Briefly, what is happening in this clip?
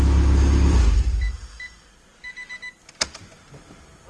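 Acura Integra GSR engine heard from inside the cabin.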